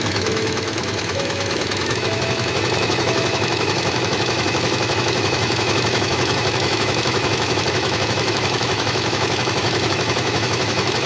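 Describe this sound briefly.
Usha Allure electric sewing machine running steadily at speed, its needle stitching a decorative pattern over ribbon lace fed through a braiding foot.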